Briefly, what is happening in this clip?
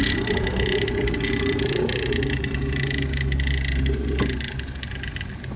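Scratch-built HO scale brass railcar running along the track.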